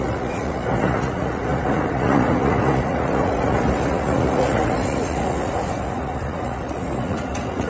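E231-series electric commuter train running on the rails, its steady wheel-and-rail rumble heard from the driver's cab, easing slightly near the end. The audio carries an added echo effect.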